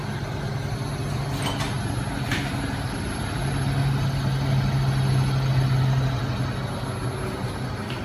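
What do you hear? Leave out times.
Homemade flywheel machine running, driven by a small 12 V electric motor: a steady, fast-pulsing mechanical hum from the spinning flywheel, bearings and crank linkage.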